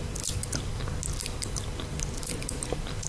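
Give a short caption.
ASMR mouth sounds close to the microphone.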